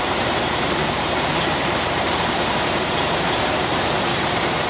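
1978 Mercury Grand Marquis V8 idling, heard up close at the front of the engine with its cooling fan and accessory belts turning: a loud, steady rushing noise with no misses. It is running smoothly on a newly fitted distributor.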